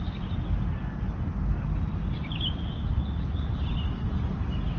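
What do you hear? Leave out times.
Steady low outdoor rumble with faint bird chirps.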